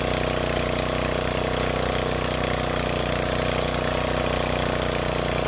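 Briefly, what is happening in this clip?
Snapper riding mower's 11 hp Briggs & Stratton engine running steadily and loud just after being pull-started, sounding healthy.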